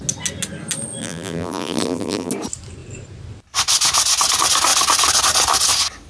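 Small sawn aluminium plate rubbed back and forth on a sheet of sandpaper, smoothing its cut edges: a run of quick, even scraping strokes lasting a little over two seconds, starting almost four seconds in. Before it come a sharp click at the very start and then light clicks and taps as the metal pieces are handled.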